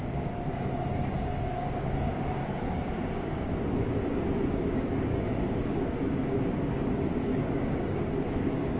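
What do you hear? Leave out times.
Inside a Seibu 6000 series aluminium-bodied electric train with an unrenewed Hitachi GTO-VVVF drive: the motor tone rises slowly and steadily as the train picks up speed, over the running noise of wheels on rail.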